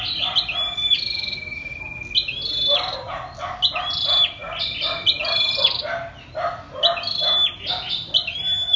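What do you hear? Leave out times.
Caged female red-headed flowerpecker calling vigorously: runs of quick, sharp, high chip notes repeated over and over, with a lower chattering trill beneath them and short pauses between the runs.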